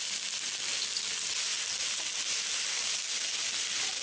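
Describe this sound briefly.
Chopped onions sizzling loudly in hot oil, just added to the pan with panch phoron and a bay leaf.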